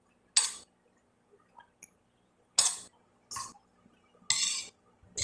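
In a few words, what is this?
spoon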